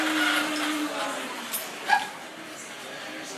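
TUG autonomous hospital delivery robot's drive motors running with a steady whine as it rolls along the floor, fading out about one and a half seconds in.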